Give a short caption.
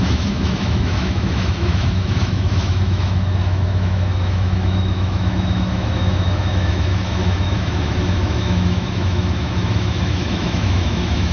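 Freight train passing close by: wheels clicking over the rail joints, over a steady low drone from Union Pacific diesel-electric locomotives rolling past under power.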